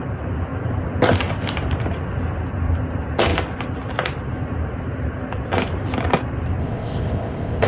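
A hand handling a plastic bag of grated cheese: several short, sharp crinkles of the plastic as it reaches in and grabs cheese, the loudest about three seconds in.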